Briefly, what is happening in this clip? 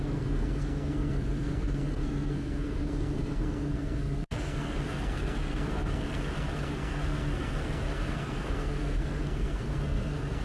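A boat's engine running at a steady pace with a low, even hum, under the rush of water and wind.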